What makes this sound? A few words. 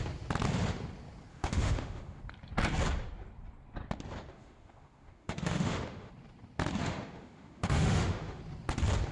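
fireworks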